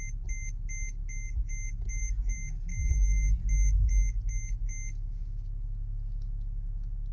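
2007 Mercedes ML320 CDI's V6 turbo diesel idling just after starting, a steady low rumble, while a dashboard warning chime beeps about three times a second and stops about four and a half seconds in.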